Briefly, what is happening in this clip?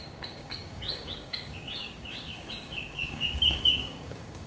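Ducklings peeping.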